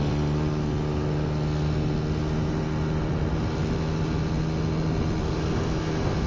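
A vehicle's engine running at a steady speed, with a steady rushing noise of travel underneath.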